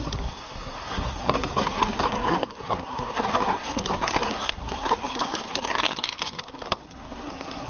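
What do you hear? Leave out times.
Mountain bike riding fast down a rough dirt and stone singletrack: the tyres roll and crunch over the ground and the bike rattles and knocks over bumps and rocks.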